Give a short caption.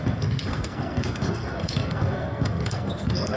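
Teams slapping and clasping hands in a post-game handshake line: many irregular hand slaps and low thuds over the chatter of several voices.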